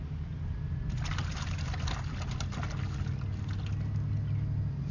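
Water splashing and sloshing in a bucket as a small bullhead catfish thrashes in it, a dense flurry for about two seconds starting a second in, over a steady low rumble of wind on the microphone.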